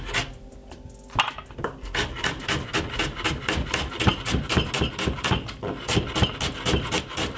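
Kitchen knife slicing a red onion on a wooden chopping board: a few strokes, a short pause, then a steady run of quick knife taps on the board, about four a second, that stops near the end.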